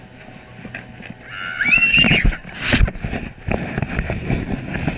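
A toddler's short high-pitched squeal about two seconds in. It is followed by a sharp knock and a few lighter clicks and taps as things are handled.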